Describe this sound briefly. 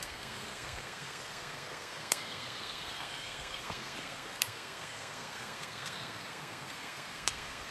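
Forest campsite ambience: a steady hiss, with birds chirping now and then.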